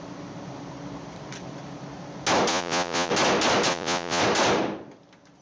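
Arex Delta Gen 2L 9mm pistol firing a fast string of about ten shots, roughly four a second, echoing in an indoor range. It is a function test with mixed hollow-point and ball loads. The string starts a little past two seconds in and stops abruptly near the end.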